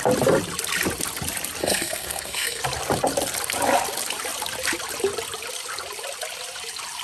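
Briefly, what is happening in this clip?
Steady trickle of running water.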